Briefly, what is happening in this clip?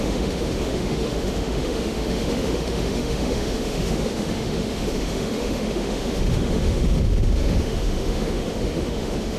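Heavy rain falling on the roof and windshield of a moving Daihatsu Terios, with steady tyre noise on the wet road inside the cabin.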